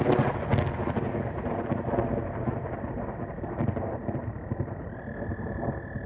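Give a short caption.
Close lightning strike.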